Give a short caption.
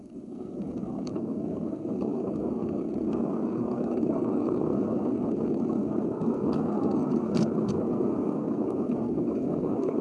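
Steady rushing road noise of a bicycle in motion.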